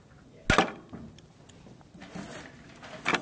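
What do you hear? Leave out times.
Needle-nose pliers prying a small metal retaining clip off the joystick shaft of a remote-control car's controller: light clicks and scrapes of metal on plastic.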